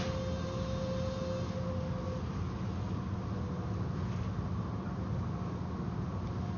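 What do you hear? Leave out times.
Automatic car wash heard from inside the car: water spraying and cloth washers sweeping over the body, over a steady low rumble of machinery.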